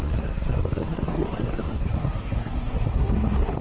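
Wind buffeting the microphone of a moving motorcycle, over the low, steady sound of the bike running along the road.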